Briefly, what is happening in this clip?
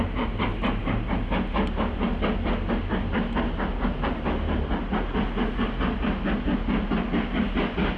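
Four-cylinder GWR Castle class 4-6-0 steam locomotive 7029 Clun Castle working hard, its exhaust beating in a fast, even chuff that grows steadily louder as it approaches.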